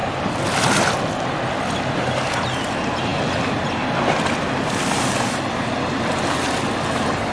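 Steady rush of wind on the microphone and lapping water, over a faint low hum. The rush swells briefly about half a second in and again around four and a half seconds in.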